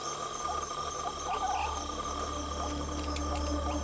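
Night-time ambience of insects trilling steadily, with short frog-like chirps scattered through it and a low steady hum underneath.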